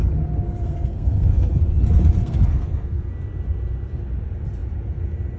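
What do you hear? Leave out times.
Daewoo FX116 coach's engine heard from inside the passenger cabin while driving: a steady low engine and road rumble.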